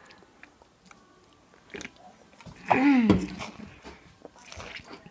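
Rustles and small clicks from the phone being handled. About two and a half seconds in comes a short vocal sound from a girl, falling in pitch.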